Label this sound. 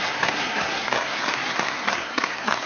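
crowd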